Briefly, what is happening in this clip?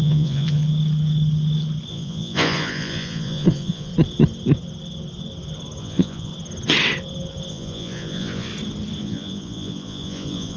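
Steady high-pitched insect chorus.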